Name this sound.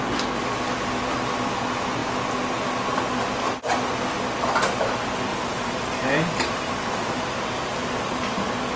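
centrifuge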